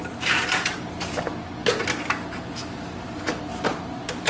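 Paper being loaded into a laser printer's front paper tray: a stack of sheets rustling as it slides in, with a series of light plastic clicks and knocks from the tray's paper guides.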